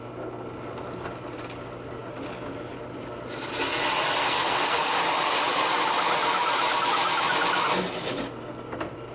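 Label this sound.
drill press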